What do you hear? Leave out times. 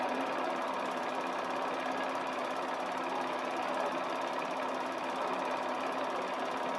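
A film projector running: a steady mechanical whirr with a fast rattle.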